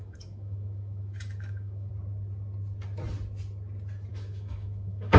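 An egg cracked open by hand and emptied into a drinking glass: faint small clicks and shell crackles over a steady low hum. About five seconds in comes one sharp knock, much louder than the rest.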